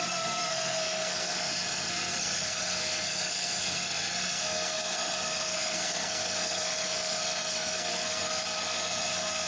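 A separately excited DC motor coupled to a dynamometer, running with a steady whine over a low hum. As the dynamometer load is raised from 0.3 to 0.6 N·m, the whine slides a little lower about half a second in and settles there: the motor slowing under the heavier torque.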